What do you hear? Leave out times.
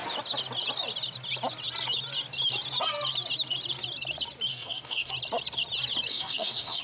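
A brood of chicks peeping without pause in rapid high chirps.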